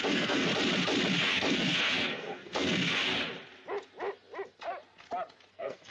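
Rapid, sustained gunfire from a film shootout, a dense volley for about two and a half seconds and one more short burst about two and a half seconds in. In the last two seconds it gives way to a string of short pitched cries.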